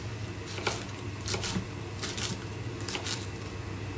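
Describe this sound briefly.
Kitchen knife chopping soup vegetables on a cutting board.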